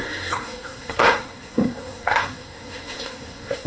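A few faint clicks and knocks, one sharper than the rest about a second in, from handling the small plastic tap at the end of a homebrew siphon tube as it is opened to start the wine flowing.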